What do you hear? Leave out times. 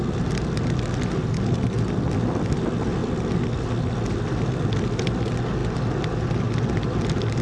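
Wind rushing over a Garmin Virb 360 camera's microphone on a road bike at speed, with a steady hum of tyres on tarmac.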